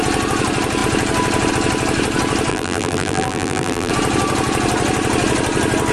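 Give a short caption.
Single-cylinder 8 hp diesel engine of a water pump set, running steadily at idle.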